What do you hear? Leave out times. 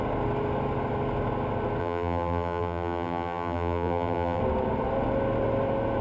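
TANA Shark 440DT mobile waste shredder running, a steady mechanical hum from its turning rotor.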